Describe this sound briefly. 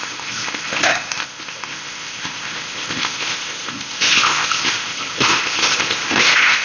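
Dry bamboo and brush snapping and rustling.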